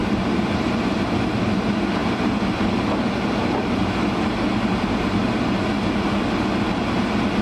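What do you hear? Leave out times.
Honda CR-V's defroster fan running full blast, a loud steady blowing noise in the car's cabin mixed with engine and road noise as the car drives.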